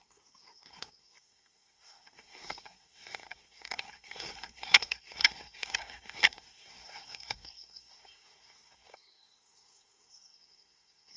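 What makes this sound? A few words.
hand drill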